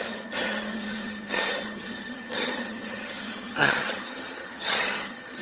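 Heavy, laboured breathing of two grapplers straining in a pin, a sharp breath about once a second.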